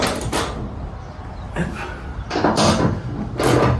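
Hand ratchet wrench tightening the fender mounting bolts, in short bursts of ratcheting strokes, about five over a few seconds, the last two the loudest.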